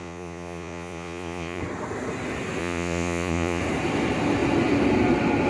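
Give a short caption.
ICF Medha electric multiple unit train pulling into a station.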